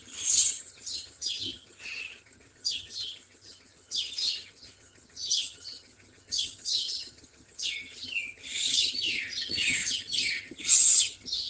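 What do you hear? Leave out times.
Common myna nestlings begging for food.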